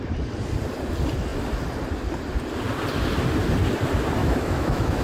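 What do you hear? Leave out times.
Ocean surf breaking and washing up a sandy beach.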